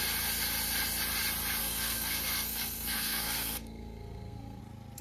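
Iwata Eclipse airbrush spraying paint: a loud, steady hiss of air that cuts off about three and a half seconds in, leaving a fainter steady hum with a few low tones.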